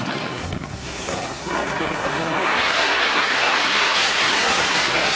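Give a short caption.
Hexo+ camera drone's motors and propellers buzzing steadily, the pitch wavering up and down as it flies and follows.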